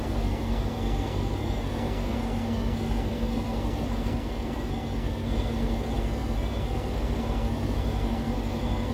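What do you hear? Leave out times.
A large engine idling steadily, an even, unchanging drone with a constant hum in it.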